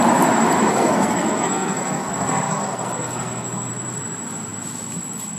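A passing vehicle's rumble, loudest at the start and fading steadily away, with a thin steady high tone running under it.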